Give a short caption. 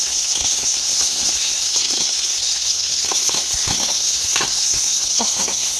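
Chopped onions sizzling steadily in hot oil in a kadai, a continuous frying hiss, with short knocks scattered through it as the pan is stirred.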